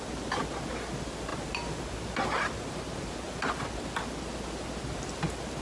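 Eating sounds: a fork clicking and tapping faintly against plastic takeout containers, about six light, irregular clicks amid near silence.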